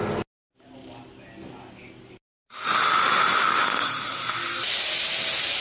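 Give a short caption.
Dental cleaning instruments hissing in a patient's mouth during a teeth cleaning, with a saliva ejector in place.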